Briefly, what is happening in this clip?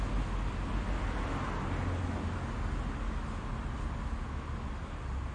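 Steady city road traffic noise: a continuous low rumble of passing vehicles.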